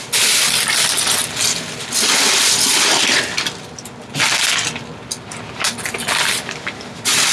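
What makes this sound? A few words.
plastic bag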